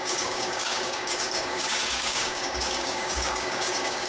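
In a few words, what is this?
telephone switch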